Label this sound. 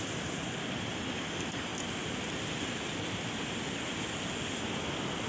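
river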